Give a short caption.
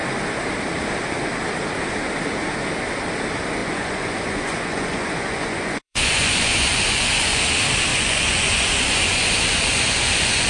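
Steady rushing of water, like a mountain stream or falling rain, with no distinct events.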